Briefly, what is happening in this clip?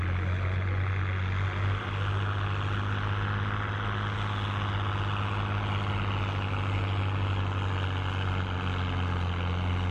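Massey Ferguson 7495 tractor's six-cylinder diesel engine working hard at high, steady revs under full load, dragging a weight-transfer pulling sled.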